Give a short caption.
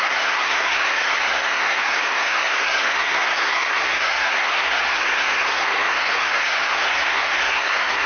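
Theatre audience applauding steadily and densely, without let-up.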